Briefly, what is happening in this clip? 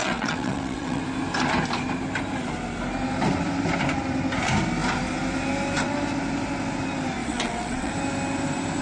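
JCB 3DX backhoe loader's diesel engine running steadily under load while the backhoe digs.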